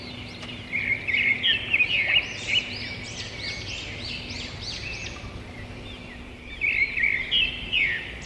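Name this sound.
bird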